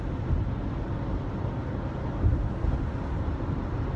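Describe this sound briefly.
Steady road and engine noise inside a car cruising at highway speed, with a couple of brief low bumps.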